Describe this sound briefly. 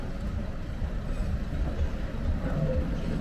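City street ambience: road traffic passing with a steady low rumble, and faint voices of passers-by.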